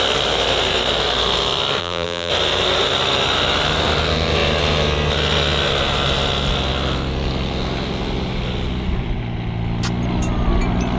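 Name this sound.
engine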